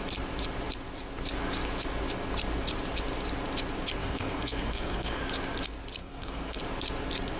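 Small irregular metallic clicks and ticks, about three or four a second, from a silver-plated PL-259 (UHF) coax connector being handled and turned in the fingers, over a steady faint high whine.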